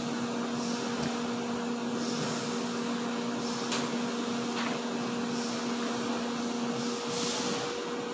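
Steady machine hum with a constant hiss, and a couple of faint clicks about three and a half and four and a half seconds in.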